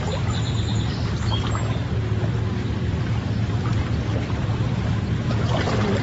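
Boat motor running with a steady low hum, with water trickling and splashing against the hull.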